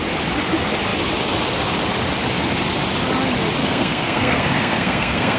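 Swollen forest stream running fast over rocks, a steady rushing and splashing of water.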